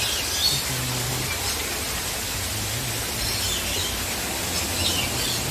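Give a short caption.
Birds calling in short, scattered chirps over a steady background hiss.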